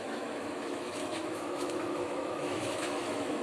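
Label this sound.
room ambience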